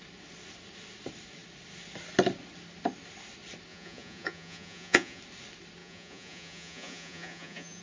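Wooden beehive frames knocking and scraping against the hive box as a frame is set back in and the next is pried loose with a metal hive tool. There are a handful of short sharp clicks and knocks over a faint steady hum, the loudest about two and five seconds in.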